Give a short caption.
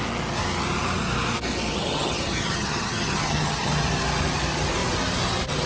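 Pressure washer running steadily, its engine under the continuous hiss of high-pressure water spraying on grease-stained concrete, with two brief dips in level.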